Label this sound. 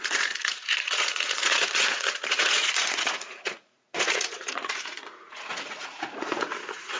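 plastic wrap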